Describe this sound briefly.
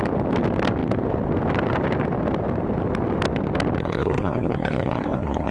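Wind buffeting the microphone: a loud, steady rumble with scattered crackles.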